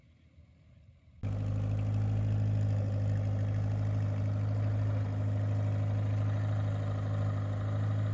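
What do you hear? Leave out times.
A faint low rumble.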